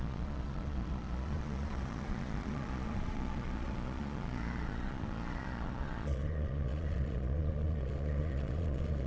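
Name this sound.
traffic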